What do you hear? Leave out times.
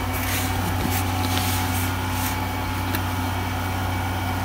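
Steady low electric hum of a stand fan running.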